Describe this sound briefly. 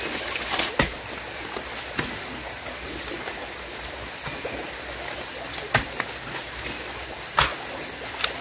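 Repeated sharp chopping strikes, like a blade hitting wood.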